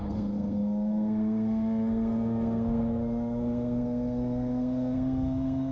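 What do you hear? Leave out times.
Beta RR 50cc two-stroke engine running under way on the road.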